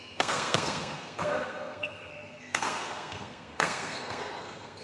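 Badminton rackets striking a shuttlecock in a rally: about six sharp hits, about one a second, each ringing briefly in a large hall.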